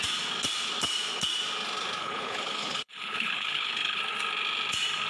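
Palm-sugar cooking and crystallising machine running, its motor-driven stirrer turning in the steel pan with a steady mechanical hum and a regular clicking about two to three times a second. The sound cuts out for an instant about three seconds in, then the steady running resumes.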